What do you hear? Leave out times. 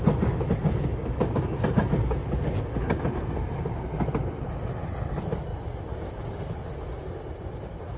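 Freight train's container flat wagons rolling past, wheels clicking over the rail joints with a low rumble.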